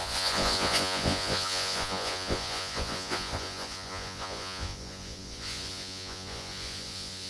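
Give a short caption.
Splashing of a swimmer's kicks and arm strokes in a pool.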